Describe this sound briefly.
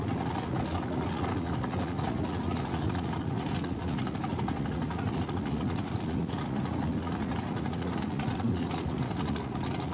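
Two drag-race cars idling loudly at the starting line: a supercharged Corvette with its blower through the hood and a red mid-1960s Dodge.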